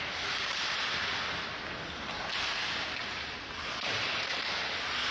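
Ice hockey play: skates scraping the ice in swells of hiss, and a quick cluster of sharp cracks from sticks and puck about four seconds in.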